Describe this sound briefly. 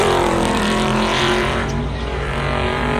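Car engine held at high revs during a burnout, the drive tyres spinning in a cloud of smoke. The engine note is loud and steady.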